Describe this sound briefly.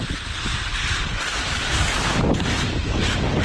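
Wind rushing over a GoPro's microphone while skiing downhill, with a steady hiss of skis sliding over snow.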